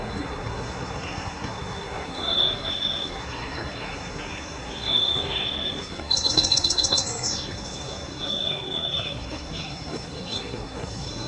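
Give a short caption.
Songbirds singing in woodland.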